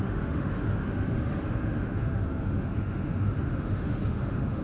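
Steady low rumble with a constant high-pitched drone of insects such as crickets over it.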